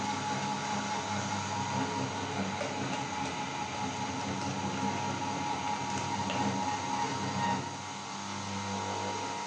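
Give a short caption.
Motorized meat grinder running with a steady hum as it grinds chocolate bars.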